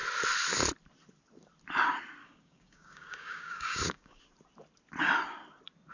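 A person breathing heavily, five breaths drawn in and blown out in a row, each a hissy rush of air lasting about half a second to a second.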